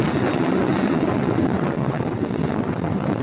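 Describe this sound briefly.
Jet engines of a Boeing 737-700 running as it rolls along the runway, a steady rushing noise, with wind buffeting the microphone.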